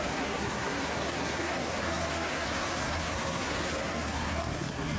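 Steady rushing noise of floodwater and rain, heard from inside a moving vehicle, with a low engine hum underneath.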